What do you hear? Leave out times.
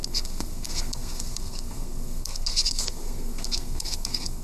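Stylus tapping and scratching on a tablet screen during handwriting: a string of short ticks and brief scratchy strokes over a low, steady hum.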